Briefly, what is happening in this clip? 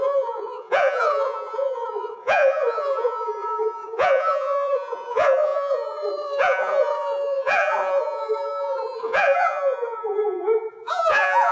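Brown-and-white spaniel howling.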